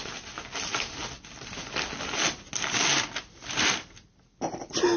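Plastic mailer bags crinkling and rustling as a plastic-wrapped package is pulled out of a cut-open poly mailer, in a run of crackly bursts that stops about three and a half seconds in.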